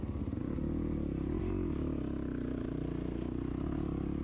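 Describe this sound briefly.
Enduro motorcycle engine being ridden hard off-road, its revs rising and falling again and again with the throttle.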